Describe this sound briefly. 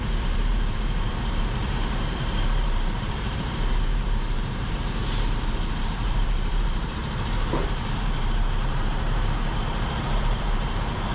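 Diesel engine of a medium-duty bucket truck running steadily as it drives slowly, heard from inside the cab.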